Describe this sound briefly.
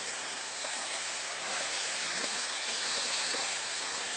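Small waves of the Gulf of Riga washing in over a flat sandy beach.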